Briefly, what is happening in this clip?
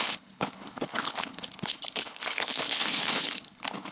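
Plastic shrink-wrap on a new Blu-ray case crinkling and tearing as fingers work at it: an irregular run of crackles and rustles, with brief pauses.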